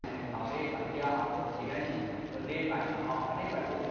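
Speech: one person talking steadily, likely the lecturer, with a brief dropout of the sound just after the start.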